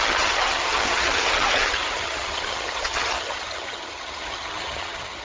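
Gentle sea waves washing onto a beach: the surf swells over the first two seconds, then slowly draws back and fades.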